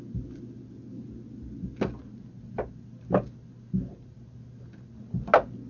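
Small plastic toy figure and toy food pieces handled by hand: about six light clicks and knocks, the loudest near the end, over a faint steady low hum.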